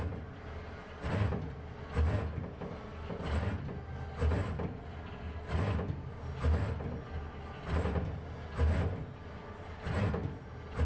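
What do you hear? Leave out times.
ABB industrial robot arm's servo motors and gear drives running as the arm paints.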